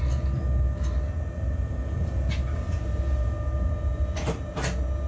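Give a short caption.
Steady low rumble of a locomotive running slowly, with a few faint steady humming tones and scattered light clicks, heard from inside the cab.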